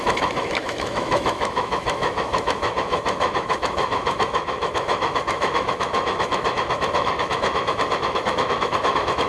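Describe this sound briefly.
1/8-scale live steam locomotive working.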